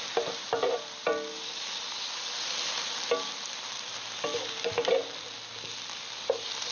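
Beef strips and red onion sizzling steadily in a Sunbeam Duraceramic electric frypan. They are stirred with a wooden spatula and wooden fork, which knock and scrape against the ceramic-coated pan every second or so.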